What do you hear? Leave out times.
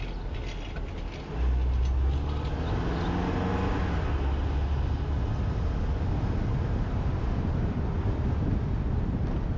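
City street traffic: a steady rumble of vehicles.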